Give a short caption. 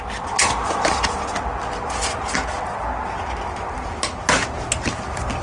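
Packaging being cut and pried open with a knife to free a small multi-tool from its cardboard backing card.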